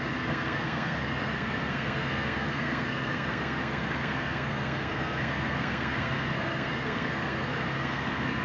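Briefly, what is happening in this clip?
Fire engine's diesel engine idling steadily: a constant low hum with an even higher-pitched whine over it.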